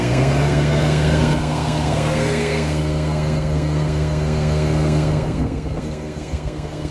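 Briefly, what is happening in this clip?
A 50cc Chinese scooter engine revving high and holding there under throttle.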